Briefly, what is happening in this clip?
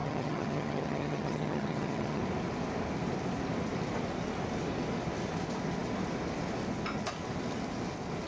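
Striped bass fillet sizzling steadily as it sears in very hot olive oil in a stainless steel pan over a gas burner, with a couple of small sharp clicks.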